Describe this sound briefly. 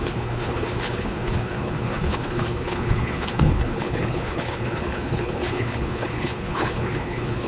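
Hands squeezing and working sticky flour dough in a glass bowl.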